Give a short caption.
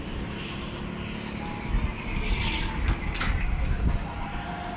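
Several go-kart engines running laps, their pitch rising and falling as the karts pass.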